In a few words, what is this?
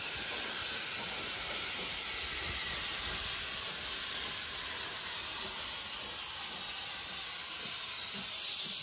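steam locomotive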